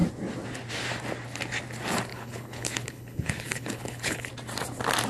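Clear plastic bag crinkling and crackling as it is handled, in irregular bursts of rustle, over a steady low electrical hum.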